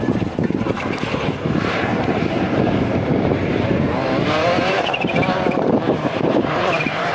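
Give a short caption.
Rally car engine revving hard on a wet gravel course, its pitch rising and falling again and again as the driver accelerates, lifts and shifts through the turns.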